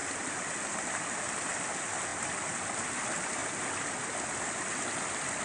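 Shallow rocky river rushing and splashing over boulders in small rapids: a steady, even rush of water.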